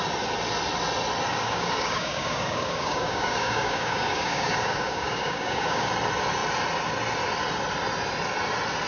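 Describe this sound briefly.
Hand-held MAP gas torch burning with a steady hiss while heating a copper pipe joint for brazing.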